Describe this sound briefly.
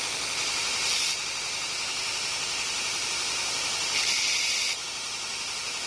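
Steel key blank being ground on a 2x72 belt grinder: a steady hissing grind of the abrasive belt against the metal, shifting in level several times as the piece is pressed and repositioned.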